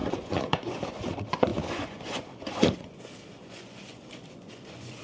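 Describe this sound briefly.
Thin tissue paper wrapping crinkling and rustling as it is handled and pulled off a camera body.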